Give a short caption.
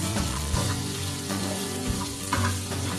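Snail meat sizzling in garlic butter in a frying pan, stirred with a wooden spatula that scrapes and taps against the pan again and again.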